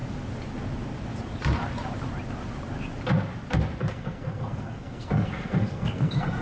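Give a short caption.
Rubber balls thrown hard at a wall and bouncing back at a catcher in a blocking drill.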